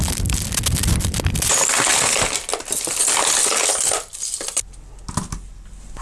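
Plastic bag crinkling and a mass of metal costume jewelry clinking and jangling as a bag of mixed jewelry is torn open and emptied. The sound cuts off suddenly about three-quarters of the way through, leaving only a few light clicks.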